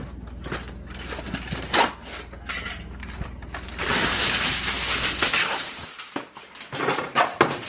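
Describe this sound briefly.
Aluminium foil being pulled from its box and crinkled as it is pressed down over a glass baking dish.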